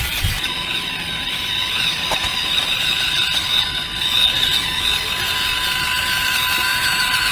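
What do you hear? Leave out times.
Axial SCX24 micro rock crawler's small electric motor and gears whining as it drives, the whine wavering up and down in pitch with the throttle.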